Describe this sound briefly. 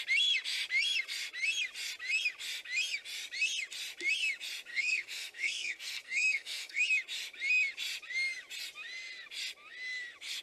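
Black stork giving its wheezy, whistled display call.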